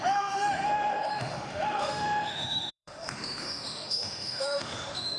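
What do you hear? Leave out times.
Basketball game on a hardwood gym floor: a ball bouncing repeatedly as it is dribbled, sneakers squeaking in short high chirps, and players' voices calling out.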